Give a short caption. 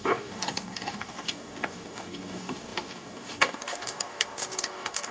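Irregular metallic clicks and taps of a hex key and Allen-head bolts working in a steel bracket on a wooden crib rail as the bolts are turned in, with bursts of quicker clicking in two stretches.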